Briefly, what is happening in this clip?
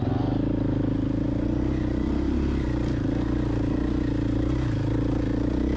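Dirt bike's 450 four-stroke single-cylinder engine.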